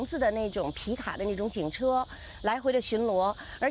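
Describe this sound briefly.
A woman speaking Chinese in an interview, with a steady hiss underneath.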